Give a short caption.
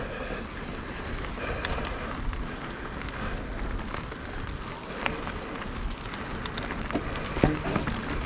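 Mountain bike riding down a dirt singletrack: tyres rolling over the trail and wind on the microphone, with scattered clicks and knocks from the bike.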